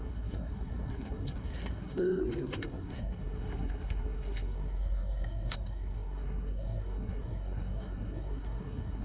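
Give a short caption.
Car driving at highway speed: steady road and engine noise.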